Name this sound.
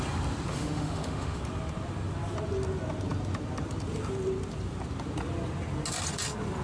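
traffic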